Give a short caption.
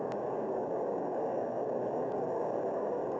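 Grumman F-14A's twin Pratt & Whitney TF30 turbofans running at full thrust in afterburner as the jet takes off and climbs away, a steady loud rush of jet noise.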